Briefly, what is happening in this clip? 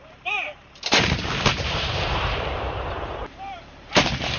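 M777 155 mm towed howitzers firing.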